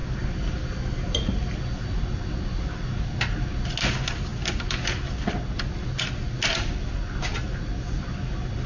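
A quick run of light, irregular clicks and taps from hard objects, about a dozen over some four seconds around the middle, over a low steady hum.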